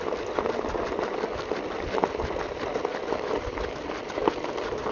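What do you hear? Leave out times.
A vehicle's engine running steadily at low speed with a constant hum, over a dense crackle of tyres on a gravel road.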